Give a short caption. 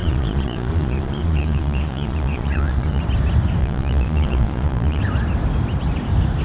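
Pacific black duck ducklings peeping in short high chirps over a steady low rumble.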